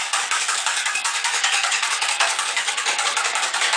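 Raw eggs being beaten by hand in a stainless-steel bowl: the utensil clatters against the bowl in a fast, steady, unbroken run of clicks.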